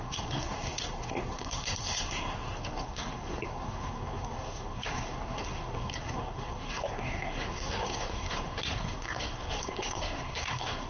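Close-miked eating of ice cream: irregular wet mouth clicks, smacks and chewing as an ice cream wafer cone and a spoonful of parfait are eaten, the sharpest smack about eight and a half seconds in.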